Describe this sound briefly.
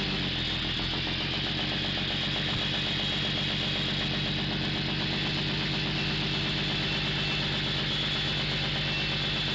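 Kenworth logging truck's diesel engine heard from inside the cab, running loud and steady.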